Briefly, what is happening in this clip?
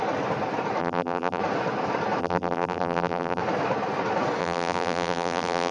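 Class 24 diesel-electric locomotive's six-cylinder Sulzer engine idling steadily, heard close up alongside the engine-room louvres while the locomotive stands waiting for the points.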